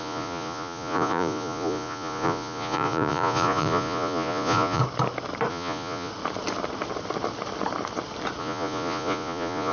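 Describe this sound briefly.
Garlic-and-bread soup boiling in a metal pot, bubbles popping irregularly.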